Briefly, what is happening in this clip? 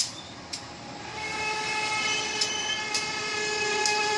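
A CC 201 locomotive (GE U18C diesel-electric) runs slowly past with its wheels clicking over the rail joints.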